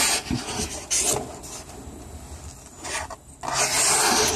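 Paper rubbing and rustling as a coloring book's pages are handled and a page is turned over. There is a quiet stretch in the middle and more rustling near the end.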